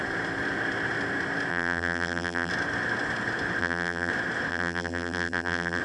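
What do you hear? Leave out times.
A 25 hp outboard motor throttling up from low speed.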